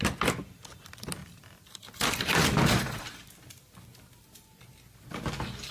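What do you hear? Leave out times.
Thin plastic packaging being handled: a string of clicks, knocks and crinkles from a clear blister tray and a moulded box insert.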